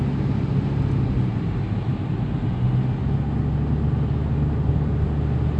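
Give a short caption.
A car driving along a snowy street, heard from inside the cabin: a steady low drone of engine and tyre noise.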